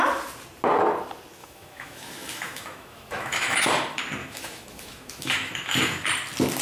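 Glass spice jars and bottles clinking and knocking against each other and a wire basket as they are rummaged through, with several sharp knocks, the loudest about half a second in and around three and a half seconds in.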